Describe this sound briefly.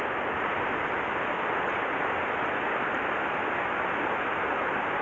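Steady rush of a mountain stream's flowing water.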